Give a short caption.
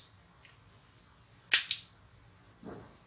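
Side cutters snipping excess leads off a circuit board.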